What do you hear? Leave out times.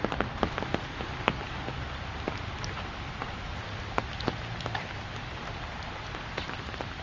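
Rain falling on an umbrella, with many scattered sharp taps of single drops.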